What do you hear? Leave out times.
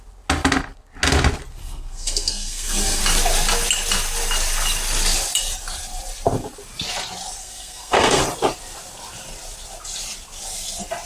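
Tableware handled: a spoon and ceramic cup clinking and knocking against each other and the wooden table several times.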